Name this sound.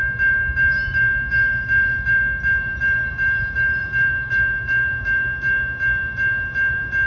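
crossing bell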